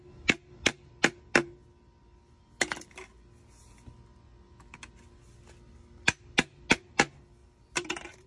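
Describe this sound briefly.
Sharp knocks in quick runs of hard PVC striking concrete: a PVC pipe standing in its coupling being tapped down on a concrete floor to drive it into the tight coupling.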